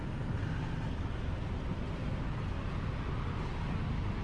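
Steady street noise of traffic running by, dense and low, with no single event standing out.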